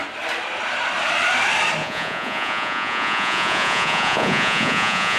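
Remote-control toy Porsche 918 Spyder driving on a hardwood floor: its small electric drive motor and gears whirring, with tyre noise on the boards, rising and easing a little as it speeds up and slows.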